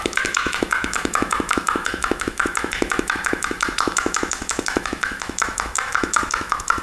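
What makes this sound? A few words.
mouth clicks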